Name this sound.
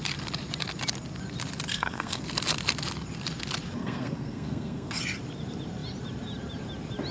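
cutlery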